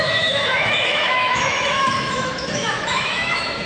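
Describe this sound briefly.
A basketball bouncing on a hardwood gym floor during play, with players' and spectators' voices echoing in a large gym. A referee's whistle blows three short, sharp blasts.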